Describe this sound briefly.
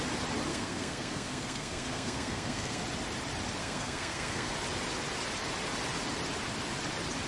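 Heavy rain falling steadily, swelling louder and easing a few times.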